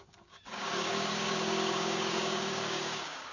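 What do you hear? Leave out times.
Electric jigsaw cutting through a 2x6 board, finishing a notch cut. It runs in three bursts with short pauses between.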